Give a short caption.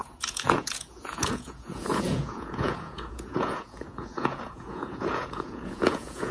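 Chunks of crockpot-baked Argo laundry starch being bitten and chewed close up, crunchy, with many short sharp crunches one after another.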